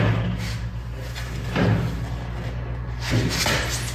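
Bent aluminum sheet panel knocking and clunking against the aluminum frame as it is pushed into place for a test fit. A sharp knock comes at the start, then softer clunks about two seconds in and again near the end.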